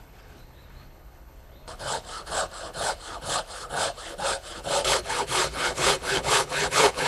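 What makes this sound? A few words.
hand saw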